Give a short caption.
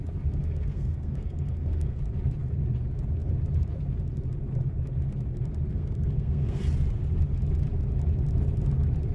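Steady low rumble of a car driving, heard from inside its cabin.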